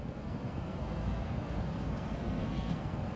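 A steady low rumbling noise with some hiss and no distinct events, slowly getting louder: background noise picked up by the lectern microphone during a pause in speech.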